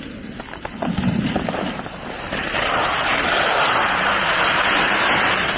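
Skis hissing and scraping over rough, chopped-up snow on a downhill run, growing louder from about halfway through, with wind buffeting the microphone.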